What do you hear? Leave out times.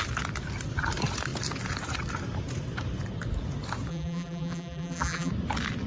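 Wild horse grazing.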